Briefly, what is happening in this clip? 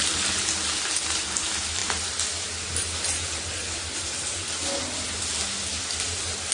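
Cooking oil sizzling steadily in a kadhai.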